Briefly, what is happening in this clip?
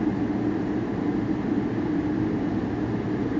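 Steady, low-pitched cabin noise of an airliner in flight: engine and airflow, unchanging throughout.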